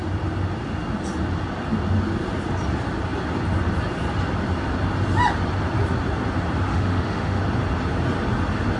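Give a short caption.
TTC Line 1 subway train (a Toronto Rocket) running between stations, heard from inside the car: a steady low rumble of wheels on rail.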